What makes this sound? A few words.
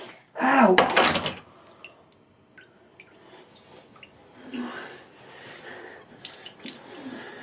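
man's cry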